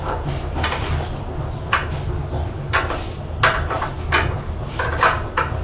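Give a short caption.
Wrench turning the engine-mount bolts on a tofu grinder's frame, giving irregular short metallic clicks and clinks over a low steady hum. The bolts are being tightened to hold the engine with its V-belt set to the proper tension.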